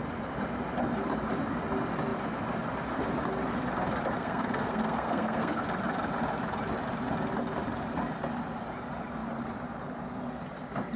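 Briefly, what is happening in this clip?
A first-generation diesel multiple unit passing at close range.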